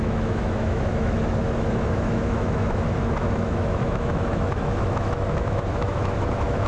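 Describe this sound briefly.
Bass boat's 300 XS outboard running steadily at high speed, with wind noise on the microphone.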